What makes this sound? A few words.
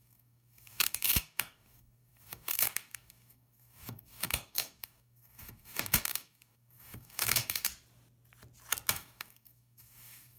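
sand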